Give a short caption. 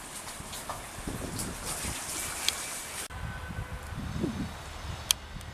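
Wind buffeting the microphone in gusts: an uneven low rumble that rises and falls.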